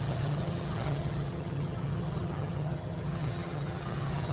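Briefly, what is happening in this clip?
A pack of dirt-track super stock race cars running together: a loud, steady drone of many engines at once.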